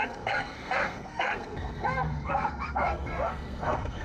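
Welsh corgi barking over and over as it chases a radio-controlled toy truck, about two barks a second at first, quickening to about three a second from about halfway.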